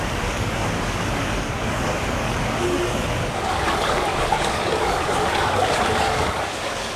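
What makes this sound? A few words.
floodwater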